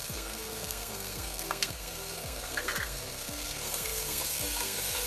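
Ground spices (turmeric and coriander powder) sizzling and frying in hot oil in an aluminium pressure cooker, with a steady hiss. A spatula stirring them clicks against the pot a few times.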